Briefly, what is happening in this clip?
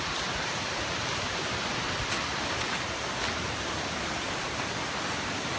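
Steady rush of a river running over rocks, with a few scattered footsteps and rustles in leaf litter on top.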